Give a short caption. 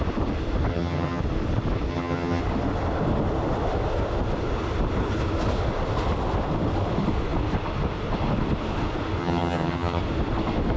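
Steady rumble and rush of a moving passenger train, with wind blowing across the microphone.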